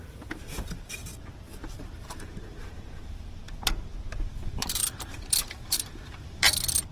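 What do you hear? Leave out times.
Metal hand tools clicking and clinking against the engine while the bolts of an LS engine's belt tensioner are undone: scattered sharp clicks.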